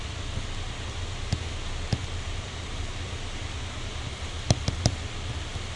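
Steady recording hiss over a low hum, with a few light taps of a pen stylus on a tablet screen during handwriting. There is a single tap about one and a half seconds in, another half a second later, and three quick taps about four and a half seconds in.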